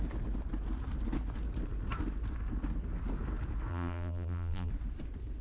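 Mountain bike riding over rough trail: a steady rumble of tyres and wind buffeting the microphone, with many sharp rattles and clicks from the bike.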